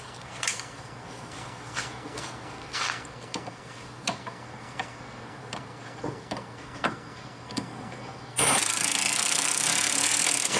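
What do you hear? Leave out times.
Scattered metallic clicks and clinks of a wrench working the nut on a sway bar link.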